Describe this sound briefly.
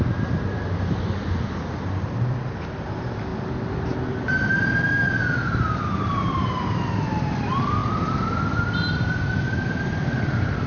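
Emergency vehicle siren over steady street traffic.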